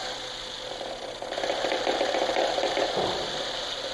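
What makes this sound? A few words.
combat robot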